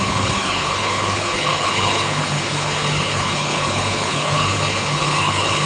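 Electric motors of a three-motor horizontal glass beveling machine running with a steady hum and a faint whine.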